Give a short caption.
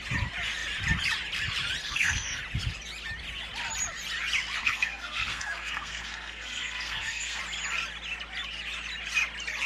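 Dense chorus of many birds calling at once, full of squawks and chirps.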